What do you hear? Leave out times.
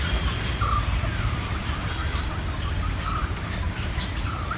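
Birds in zoo aviaries calling.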